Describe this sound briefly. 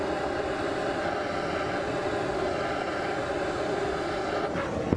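Handheld Rothenberger gas-cartridge blowtorch burning with a steady hiss as its flame heats a copper pipe and patch for soft soldering. A single sharp click.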